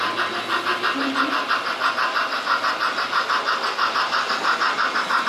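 Sound-equipped On30 model steam locomotive chuffing from its onboard speaker, a fast, even run of chuffs that grows louder as the train comes closer.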